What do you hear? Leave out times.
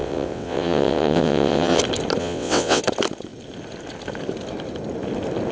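Mountain bike riding down a dirt and gravel forest trail: a rushing noise of tyres and air that swells and fades with speed, broken by sharp clacks and rattles as the bike hits bumps.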